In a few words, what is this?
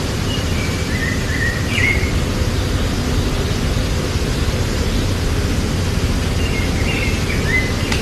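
street ambience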